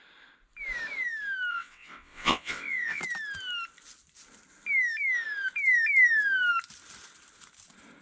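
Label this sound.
dog beeper collar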